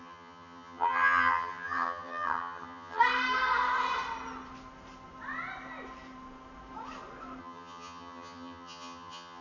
Lithuania, Utena, children play war
recorded through the kitchen window. children play war outside and Phill Niblock CD is playing in my room. drone and toy guns